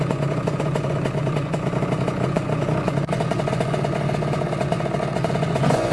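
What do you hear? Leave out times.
A TPR 86cc scooter engine running steadily at idle.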